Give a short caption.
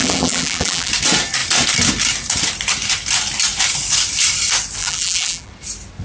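TEAC A-3300SX reel-to-reel deck rewinding, its motors giving a steady hum.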